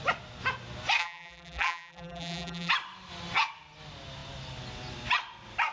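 Spaniel yapping in play: about a dozen short, sharp, high-pitched yaps at uneven intervals, with a pause of over a second past the middle.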